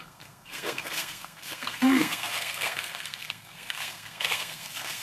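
Paper napkin rustling and rubbing as hands are wiped clean, with a brief vocal sound about one and a half seconds in.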